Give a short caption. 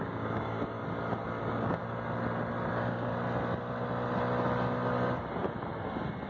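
Hero Glamour FI's 125 cc single-cylinder engine pulling under load on the move.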